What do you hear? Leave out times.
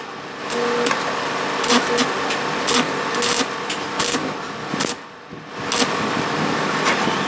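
Sharp, irregular clinks and knocks of small steel angle-bar pieces being picked up and set down on a work table by gloved hands, over a steady motor hum.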